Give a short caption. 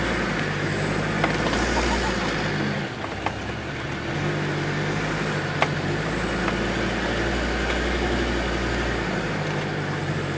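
Land Rover Discovery 2 Td5's five-cylinder turbodiesel engine heard from inside the cabin, driven over a dirt off-road track, its note rising and falling with the throttle. Occasional knocks and rattles come from the body.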